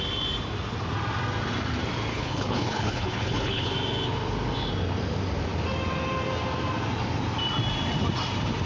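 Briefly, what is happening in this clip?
Riding through city traffic on a motorcycle: steady engine, road and wind noise, with short vehicle horn toots from the surrounding traffic now and then.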